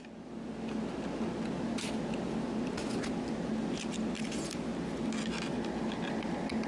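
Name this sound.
card reader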